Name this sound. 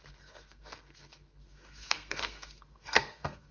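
tarot cards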